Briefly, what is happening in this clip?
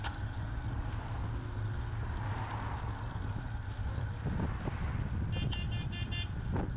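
Steady wind and road rumble on a bike-mounted camera.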